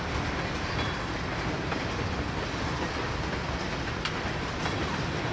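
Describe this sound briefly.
Freight cars of a long mixed freight train rolling past: a steady rumble of steel wheels on rail, with the clickety-clack of wheels crossing rail joints.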